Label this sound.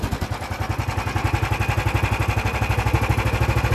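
golf cart engine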